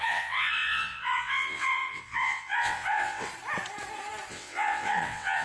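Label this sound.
animal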